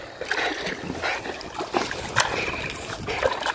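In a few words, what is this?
dog swimming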